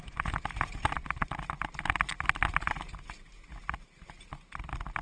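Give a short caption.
Horse-drawn carriage rolling along at speed: wheels and fittings rattling and knocking over a low rumble, with the horse's hooves clip-clopping.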